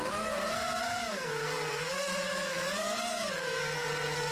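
Wizard X220 FPV quadcopter's motors and propellers whining, heard from its onboard camera, the pitch rising and falling again and again as the throttle changes.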